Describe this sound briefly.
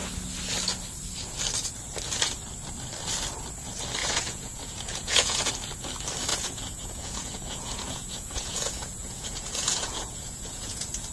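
Sulcata tortoise biting into and tearing romaine lettuce leaves.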